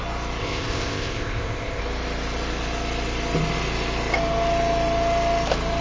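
Gas engine of an Eastonmade Ultra hydraulic log splitter running steadily. A steady whine grows louder about four seconds in, and a few short knocks come as hickory pieces are handled on the splitter.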